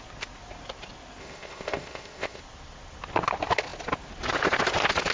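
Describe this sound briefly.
Plastic clicks and clatter as the two halves of a small plastic meter case are handled and pressed together.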